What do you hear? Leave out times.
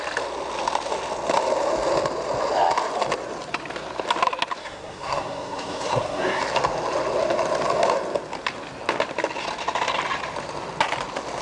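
Skateboard wheels rolling over pavement, a continuous rough rolling noise.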